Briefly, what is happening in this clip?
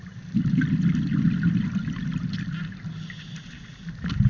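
Scuba diver breathing through a regulator underwater.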